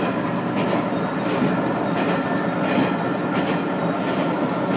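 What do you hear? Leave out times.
Diesel railcar running, heard from inside the cabin.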